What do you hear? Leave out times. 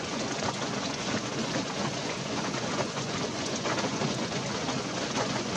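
Light rain falling steadily on pine trees and a forest floor of fallen pine needles: a constant even hiss with many small drop hits scattered through it.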